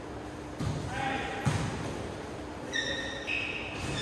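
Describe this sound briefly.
A basketball thudding on an indoor court floor a few times.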